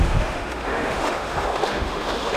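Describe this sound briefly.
Steady rush of moving water.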